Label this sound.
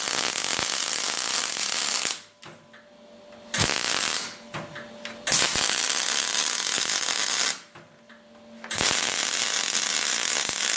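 arc welder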